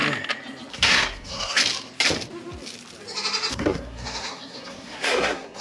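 Nigerian dwarf goats bleating several times, mixed with the rattle of grain feed being scooped into plastic pitchers.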